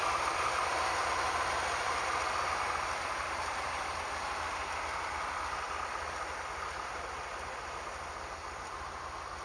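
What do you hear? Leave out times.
1974 Corvette L82 350 V8 idling steadily, slowly growing quieter.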